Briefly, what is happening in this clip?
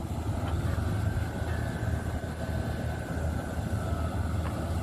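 Truck-mounted borewell drilling rig running steadily, its engine and air compressor blowing water and slurry up out of the new bore: the bore has struck water.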